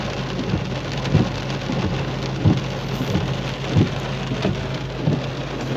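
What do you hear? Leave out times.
Rain pattering on a car's roof and windscreen, heard from inside the cabin.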